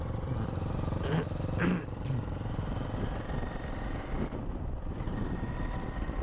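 Royal Enfield Interceptor 650's parallel-twin engine running steadily as the motorcycle is ridden down the road, heard from the rider's seat.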